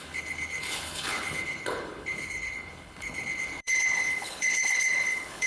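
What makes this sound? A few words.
alarm clock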